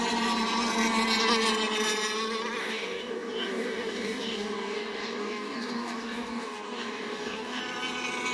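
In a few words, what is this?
RC boat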